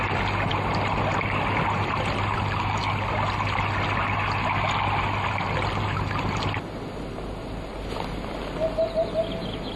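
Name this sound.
stream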